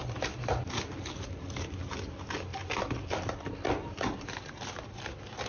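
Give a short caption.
Dry, crisp material crinkling and tearing by hand.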